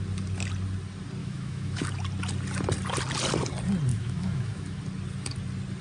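Water splashing at a pond's surface, with a cluster of sharp splashes about one and a half to three and a half seconds in, as a bass strikes at a topwater frog lure and misses it. A steady low hum runs underneath.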